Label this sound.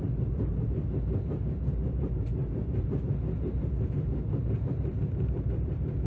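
train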